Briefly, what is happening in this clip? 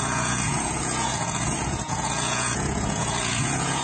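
Electric hand mixer running, its beaters whipping a yolk batter into meringue in a glass bowl.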